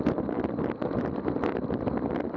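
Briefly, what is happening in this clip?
Steady rush of wind on the microphone and fat-bike tyres running over packed snow, with many small clicks and rattles throughout.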